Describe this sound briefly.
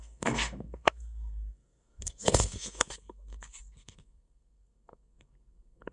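Handling noise.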